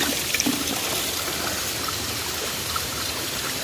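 Shallow stream water trickling and flowing steadily, with a brief knock at the start.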